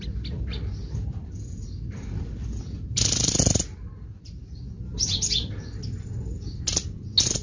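Caged songbird calling in short, high chirps, with a loud harsh, noisy burst lasting under a second a little past two and a half seconds in, then a brief call note and two sharp chirps near the end.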